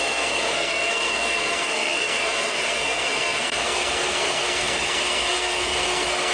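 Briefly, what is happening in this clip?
Handheld electric mixer running at a steady speed, a constant motor whine, its beaters whisking egg whites in a glass bowl. The whites are being beaten to a foam, the first stage of a meringue before any sugar goes in.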